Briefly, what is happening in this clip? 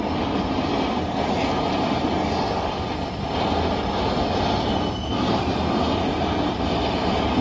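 Steady rushing roar of a heating tool playing on a thick steel car body panel to heat it for dent pulling, with a few brief dips in level.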